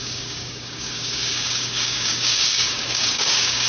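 Aluminium foil being pulled off the roll and handled, crinkling, with a sharp loud crackle about three and a half seconds in as the sheet comes free.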